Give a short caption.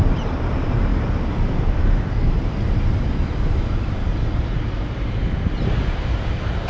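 Steady road and wind rumble from a car driving in city traffic.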